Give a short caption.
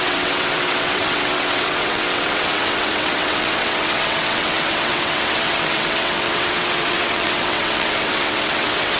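O.S. 95V model aircraft engine running, heard on board with air rushing past.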